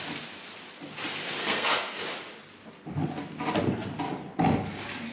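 Pedestal fan parts and their packaging being handled and set down: bursts of rustling and scraping, with a sharp knock about four and a half seconds in.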